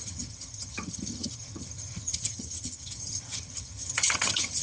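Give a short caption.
Hand-work noise at a brake hub: a cloth rag rustling and small metal clicks as parts are handled.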